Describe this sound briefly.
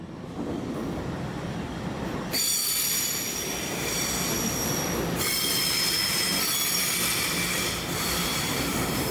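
Long Island Rail Road M3 electric multiple-unit cars rolling past.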